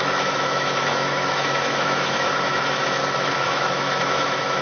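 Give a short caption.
Small motor-driven wood lathe running with a steady hum while a hand chisel cuts a spinning wooden spindle.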